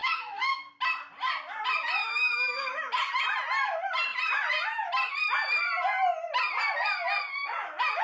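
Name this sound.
dog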